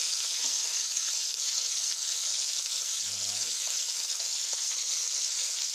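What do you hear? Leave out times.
Whole fish frying in hot oil in a wok over a wood fire, with a steady sizzle.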